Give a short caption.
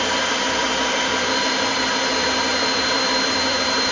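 Electric stand mixer beating cake batter, its motor running with a steady whine.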